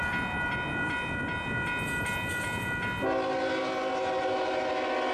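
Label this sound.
train horn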